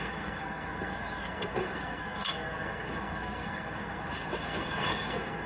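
Large channel-lock pliers working a fuel filter's water separator bowl loose, with small ticks and one sharp metallic click about two and a half seconds in, over a steady low hum.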